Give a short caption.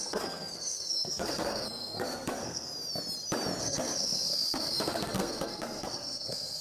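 Fireworks display (a castell de focs) going off: a rapid run of bangs and crackles, with high whistles that fall in pitch over and over.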